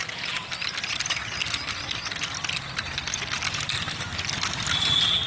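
Wooden nunchaku with a metal chain spun fast and passed from hand to hand over the shoulders. The chain and sticks make a rapid, irregular clatter of clicks and taps as they swing and are caught.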